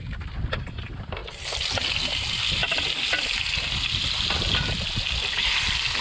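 Diced Spam hitting a hot oiled frying pan and starting to sizzle suddenly about one and a half seconds in, then sizzling steadily.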